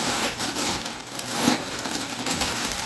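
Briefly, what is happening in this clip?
Foil slow-cooker liner crinkling and rustling as it is unfolded and pressed into the cooker's pot, in dense crackly bursts.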